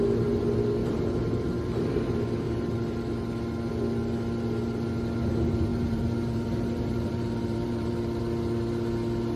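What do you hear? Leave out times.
Hydraulic power unit of a scrap metal baler, electric motors driving the pumps, running with a steady hum.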